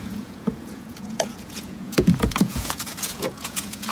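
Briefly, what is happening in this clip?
Scattered light clicks and taps.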